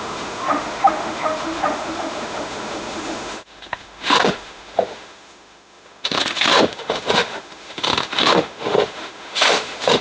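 Irregular crunching and crackling of dry brush and twigs, in sharp separate bursts. Before them, for about four seconds, there is a steady hiss with a faint whistle-like tone that cuts off suddenly.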